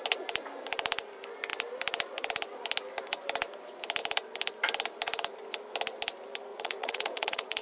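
Wooden mallet tapping a carving chisel into a wood stump in quick runs of sharp taps, several a second, with short pauses between runs.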